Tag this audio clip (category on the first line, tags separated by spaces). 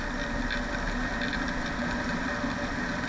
Soundscapes > Nature
natural-soundscape raspberry-pi sound-installation